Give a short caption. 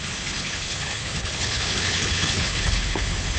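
Ford 7.3 Power Stroke turbo-diesel V8 idling, heard from inside the cab.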